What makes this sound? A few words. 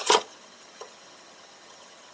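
knitting machine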